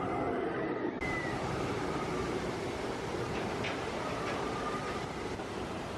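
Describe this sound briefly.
Outdoor theme-park ambience: a steady low rumble under the murmur of distant crowd voices.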